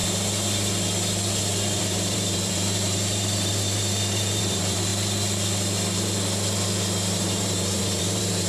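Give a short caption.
Wood-Mizer band sawmill running steadily under load as its blade cuts through a log: a constant low engine drone with sawing noise over it.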